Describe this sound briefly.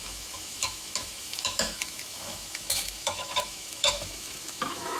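Takoyaki frying and sizzling in a hot sandwich cooker over a gas burner.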